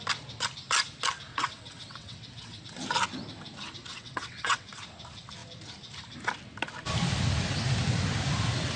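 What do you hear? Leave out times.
Wooden pestle pounding herbs and spices in a clay mortar.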